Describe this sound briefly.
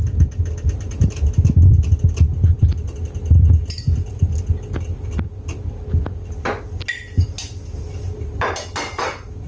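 A spoon clinks and scrapes against a nonstick frying pan and a dish as corned beef is spooned into beaten eggs. There are scattered sharp clinks and knocks.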